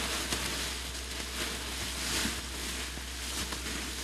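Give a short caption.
A whitetail deer carcass dragged through dry fallen leaves, with footsteps: a rough rustling and crunching in irregular surges that fades as it moves away.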